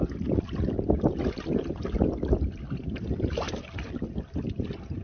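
Water sloshing and splashing around a plastic basin of live fish as it is held in river water and tipped over to let the fish out, with a run of irregular splashes.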